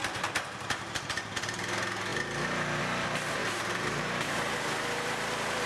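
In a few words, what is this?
pressure washer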